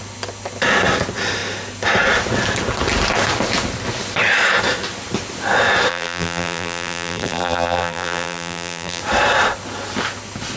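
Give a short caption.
A person breathing heavily and fast in fear.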